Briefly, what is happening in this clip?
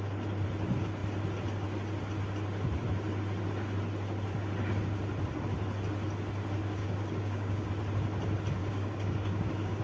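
Steady low mechanical hum with a faint even hiss, unchanging throughout, with a few faint soft taps.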